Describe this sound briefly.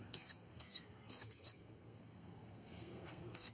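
White-eye (pleci) singing.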